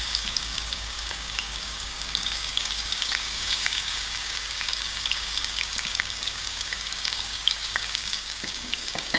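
Sliced onions sizzling in hot oil in a stainless steel pan, a steady high hiss with many small scattered pops and crackles as they start to soften.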